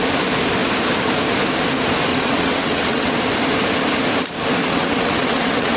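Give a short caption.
Small waterfall pouring into a rock pool.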